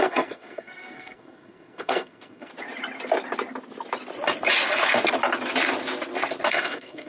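Handling noise from unpacking: irregular rustling of plastic packaging with sharp clicks and taps of the lamp parts, busiest about four and a half to seven seconds in.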